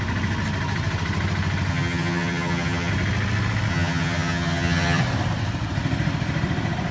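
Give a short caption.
A vehicle engine running steadily at idle, a continuous low drone with an even pulse.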